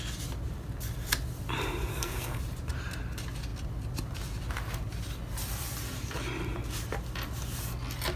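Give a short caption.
Paper rustling as the large pages of a softcover coloring book are turned and pressed flat by hand: scattered soft flicks and brushing sounds over a low steady hum.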